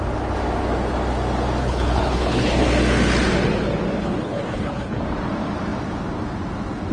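Tractor engine passing close by: a steady low engine note that swells to its loudest about three seconds in and then fades, with another tractor's engine approaching behind it.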